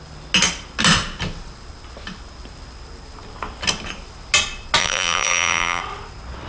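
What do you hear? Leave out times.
Metal clinks and knocks from a T-handle chuck key being worked in a lathe chuck to free a small aluminum part. A handful of separate knocks.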